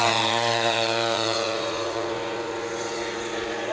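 Radio-controlled model airplane engine running at a steady high speed, slowly getting quieter.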